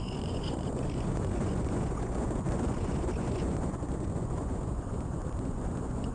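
Loud wind rush and buffeting on the onboard camera microphone of a Multiplex Cularis model aircraft in flight. A faint high whine stops under half a second in.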